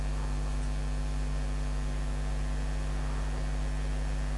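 Steady electrical mains hum: a low, unchanging buzz with several evenly spaced overtones.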